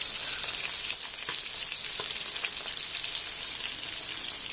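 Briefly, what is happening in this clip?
Masala-coated fish pieces shallow-frying in hot oil on a flat tawa: a steady sizzle with many small crackles and spits.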